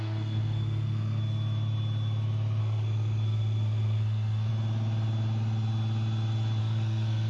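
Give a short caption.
Diesel engine of an underground mining drill rig running steadily as the machine drives.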